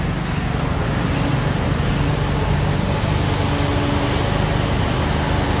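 Steady low hum of a Nissan NV200 van's engine idling at the kerb, over the quiet hiss of a city street.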